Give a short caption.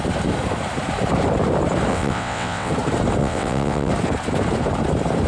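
Crawler combine harvester harvesting rice.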